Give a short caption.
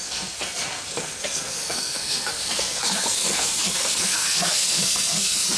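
German Class 65 steam tank locomotive 65 018 running past close by.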